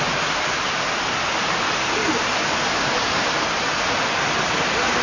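Heavy rain pouring down, a steady, even hiss of water with no break.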